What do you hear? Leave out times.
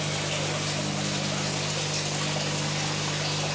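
Aquarium pump running: a steady electric hum under a constant wash of water noise.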